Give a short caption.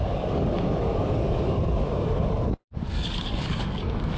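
Steady rush of water pouring through the dam's spillway gates, with wind buffeting the microphone.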